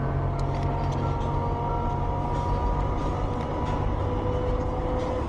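Gear whine from a car's drivetrain while driving: a few steady high tones over the low rumble of the engine and road, heard inside the cabin.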